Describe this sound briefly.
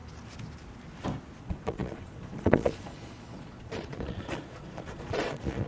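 Irregular clicks and knocks of hard plastic as the orange cover and yellow insert of a replacement plug end are handled and pushed together by hand.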